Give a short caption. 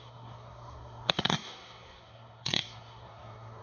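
Consumer firework barrage cakes firing. Two long, loud whistles each fall slightly in pitch, and a scattered run of sharp bangs from shots and bursts comes between them, with short bursts of crackling hiss.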